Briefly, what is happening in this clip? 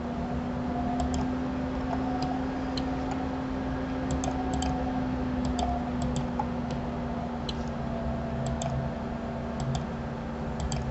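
Computer mouse buttons clicking, a string of faint clicks, many in quick pairs, over a steady low hum.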